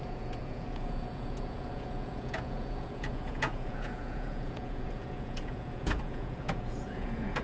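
Clicks and light knocks from plastic parts being handled inside an Ice-O-Matic ice machine, about half a dozen, the sharpest near the end, over a steady low hum.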